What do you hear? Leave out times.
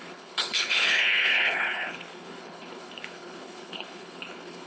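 Metal spoon clinking against a ceramic bowl of granola cereal: a handful of sharp clinks.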